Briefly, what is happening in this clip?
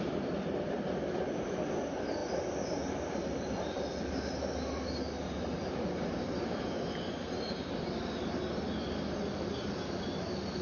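Metro-North commuter train running through an elevated station: a steady rumble of wheels on rail with a held hum and high wheel squeal.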